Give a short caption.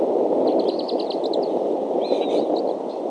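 Outdoor ambience.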